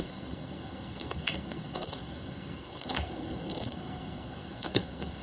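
Lip gloss applicator wand being pulled out of and worked in its tube, making a series of short soft pops and clicks about every second, some in quick pairs.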